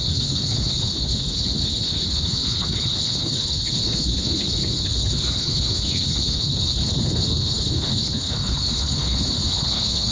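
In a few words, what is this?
insects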